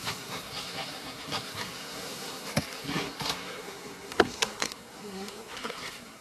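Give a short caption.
Honeybees buzzing over an open beehive, a steady hum that wavers up and down as single bees fly close past.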